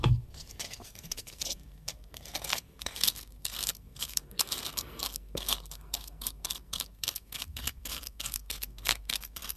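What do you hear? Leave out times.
Fingers scratching and tapping a small box held right up against the microphone: a close-miked, dense run of quick crackling clicks and scratches.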